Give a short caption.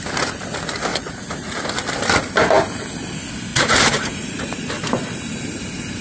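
Dog barking and whining in short bursts, with a few sharp knocks in between, over a steady background hiss.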